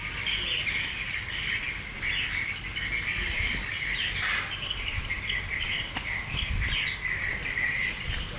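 Many small birds chirping continuously in the trees, over a low uneven rumble.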